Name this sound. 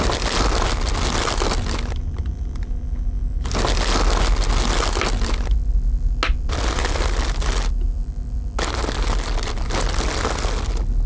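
rustling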